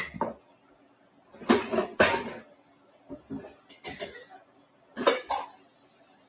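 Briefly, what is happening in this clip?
Kitchen clatter: dishes and utensils knocked and set down in a handful of sharp clanks.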